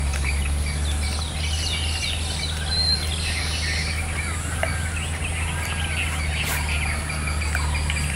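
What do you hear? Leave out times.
Background ambience.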